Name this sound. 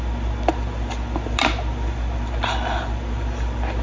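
bottle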